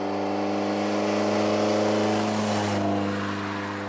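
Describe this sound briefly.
Rally cars driving past on the road one after another.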